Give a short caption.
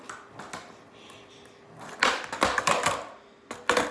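Skateboard deck and wheels clacking and slapping on a concrete floor: a series of sharp knocks.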